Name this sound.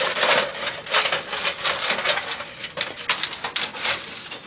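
handled objects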